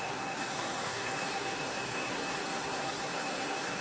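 Textile spinning machinery running: a steady whirring noise with two constant whining tones, one mid-pitched and one high.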